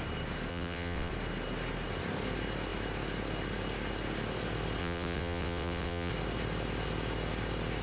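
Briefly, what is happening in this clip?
Kubota LX2610 compact tractor's three-cylinder diesel engine running steadily.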